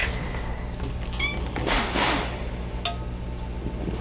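Steam iron pressing a folded cotton mask edge on a pressing board: two short hisses, with a brief high chirp between them and a small click near the end.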